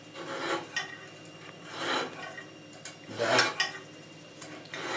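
A blade being sharpened on an abrasive stone in a sharpening jig: four slow strokes about a second and a half apart, each swelling and fading, with a light click about a second in.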